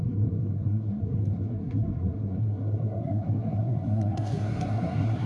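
Steady low rumble of engine and road noise inside a moving car. About halfway through, a thin pitched whine comes in, rising slowly and then holding.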